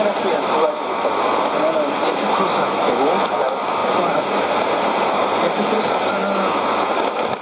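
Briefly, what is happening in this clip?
Shortwave AM broadcast of the Voice of Wilderness in Korean on 7375 kHz, heard through a Sony ICF-2001D receiver's speaker: a voice talking in Korean under steady static and hiss, with the thin, narrow-band sound of AM shortwave reception.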